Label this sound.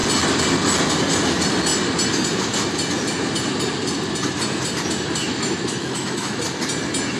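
freight train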